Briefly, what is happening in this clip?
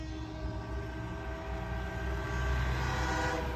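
Semi-truck air horns blowing in long, sustained blasts over the low rumble of passing diesel trucks.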